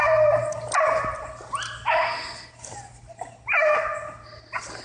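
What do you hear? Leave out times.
Rabbit hounds baying.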